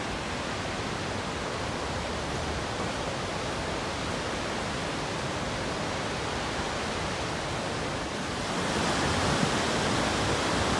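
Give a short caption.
Rushing water of the McCloud River falls in snowmelt.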